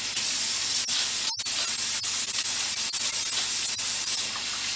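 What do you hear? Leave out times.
Kitchen faucet running steadily into a stainless steel sink while hands are rubbed and rinsed under the stream.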